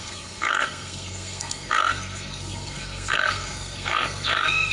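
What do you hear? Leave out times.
Female toucan calling.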